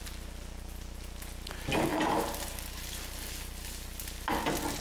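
Butter sizzling gently in a frying pan around a sea bass fillet, the burner just switched off so the fish slow-cooks in the browned butter. Utensil noises on top: a short scrape about two seconds in and a few sharp clicks a little before the end.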